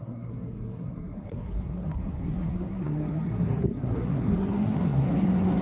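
An engine running at a steady pitch, growing louder as it draws near, with a short knock about four seconds in.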